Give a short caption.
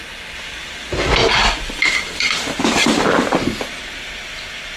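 A puppy scuffling and playing on a concrete floor.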